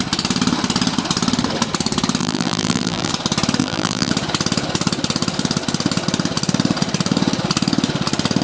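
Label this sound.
lawnmower engine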